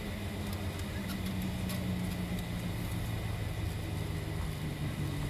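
Airliner cabin noise: a steady jet-engine hum whose low tones slowly fall in pitch, with a few faint clicks about one and a half seconds in.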